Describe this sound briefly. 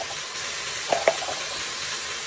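Meat and seasonings sizzling in a hot pot.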